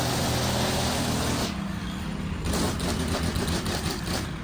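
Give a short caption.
Handheld string trimmer with a small engine, running at high revs while cutting grass along a patio edge.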